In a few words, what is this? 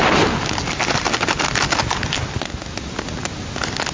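rustling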